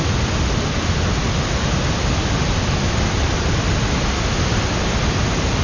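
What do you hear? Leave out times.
Mae Klang Waterfall pouring down in heavy flow: a loud, steady rushing of falling water.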